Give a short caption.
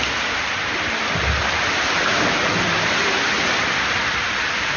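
Continuous splashing and churning of water from swimmers' strokes and kicks in an indoor pool hall.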